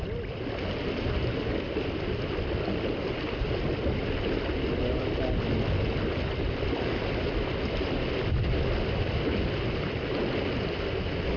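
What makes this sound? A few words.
water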